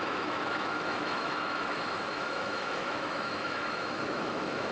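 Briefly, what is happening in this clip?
Boeing 747-400 jet engines running at low taxi power: a steady high whine over a continuous rushing noise.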